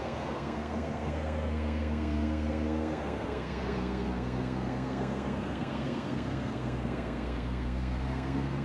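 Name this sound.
motor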